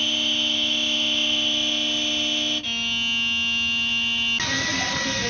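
Car horn held down continuously, a steady buzzing blare whose tone shifts suddenly about two and a half seconds in, from an SUV with a dog sitting at the wheel. It cuts off near the end, leaving a quieter hiss.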